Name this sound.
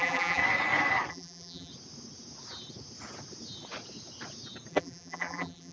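RC car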